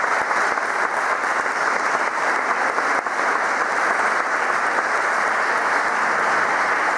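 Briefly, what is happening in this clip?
Audience applauding.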